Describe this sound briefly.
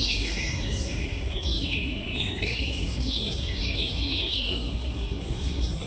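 Dense chorus of many small songbirds chirping and trilling at once, high-pitched and overlapping, with no pauses, over a faint steady low rumble.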